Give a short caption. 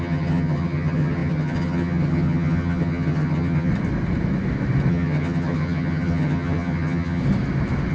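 Steady low rumble and running noise of an NJ Transit commuter train moving along the rails, heard from inside a passenger car.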